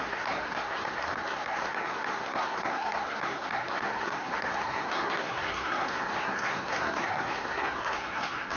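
A small group applauding: steady hand clapping that thins out near the end.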